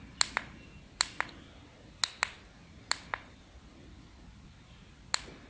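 Plastic button clicks from an e-bike LCD display's control buttons being pressed: four quick pairs of clicks, then a single click near the end, as the display's settings are stepped through.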